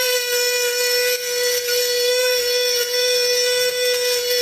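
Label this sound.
spice grinder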